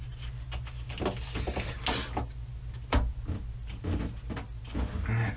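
Light, irregular clicks and knocks of hands and a small tool working at the terminals of a lead-acid battery bank, over a steady low hum.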